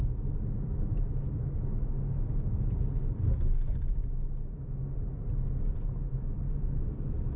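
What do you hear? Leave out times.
A steady low rumble, with a few faint clicks.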